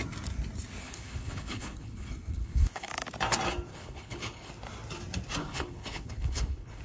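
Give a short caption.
Tape being pulled off the roll, torn and pressed around a joint in a metal stovepipe, with irregular rustling, ripping and light clicking handling sounds.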